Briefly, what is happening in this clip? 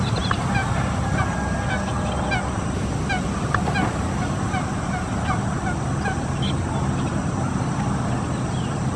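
Outdoor bird calls.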